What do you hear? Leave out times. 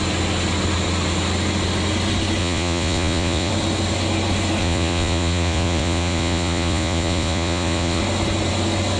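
Heavy engine of a military amphibious truck running steadily with a deep drone, heard from aboard as it drives through floodwater.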